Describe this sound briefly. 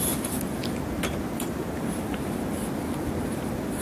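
A flagpole being handled and set back into its base.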